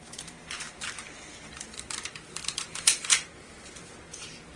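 Irregular light clicks and rattles of plastic airsoft guns being handled, with two louder clicks about three seconds in.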